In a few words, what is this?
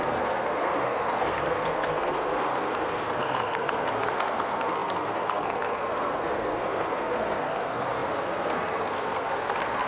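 model train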